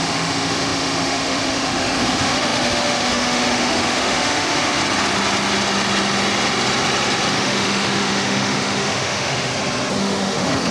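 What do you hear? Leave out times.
Kobelco SK200 excavator's diesel engine running steadily, its speed dipping briefly and recovering several times.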